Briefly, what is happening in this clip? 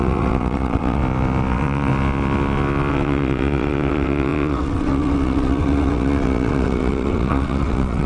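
Motorcycle engine running while under way, heard from the rider's position.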